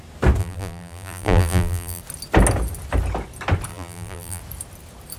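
A horse's hooves thudding on a horse trailer's floor as it steps up and walks in: five heavy thumps with lighter knocks between, the loudest a second and a half to two and a half seconds in.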